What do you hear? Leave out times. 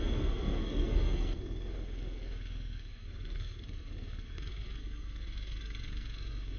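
ATV engines running and being ridden through snow, cutting between several quads.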